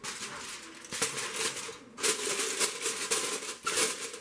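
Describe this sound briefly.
Sheet of aluminium foil crinkling and crackling as it is pressed over and crimped around the rim of a steel pot.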